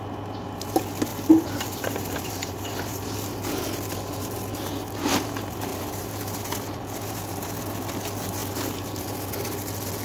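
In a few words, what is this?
tool handling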